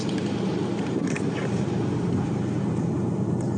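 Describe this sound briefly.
Disposable gloves being pulled onto the hands, the material rustling and snapping in scattered small clicks, over a steady low engine-like hum.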